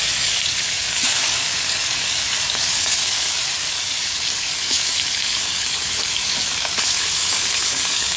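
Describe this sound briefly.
Koi fish (climbing perch) coated in turmeric and chilli sizzling steadily as they fry in hot mustard oil in an iron kadai.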